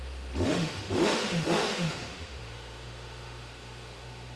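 2024 Kawasaki ZX-6R's 636 cc inline-four engine idling, then revved in three quick throttle blips about half a second in, each rising and falling in pitch, before settling back to idle.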